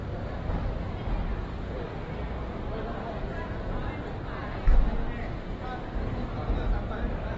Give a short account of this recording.
Walking through the new market